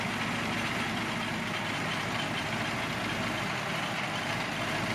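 Packard 1M-1242 V-12 racing engine, converted by Dodge to 723 cubic inches with a supercharger, running steadily on its stand.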